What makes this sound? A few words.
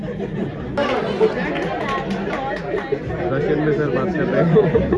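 crowd chatter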